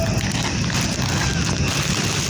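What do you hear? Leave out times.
Dry rice grains poured from a plastic bag, pattering and crackling on concrete as a steady hiss of small ticks.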